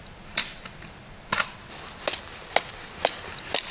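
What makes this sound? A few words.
hatchet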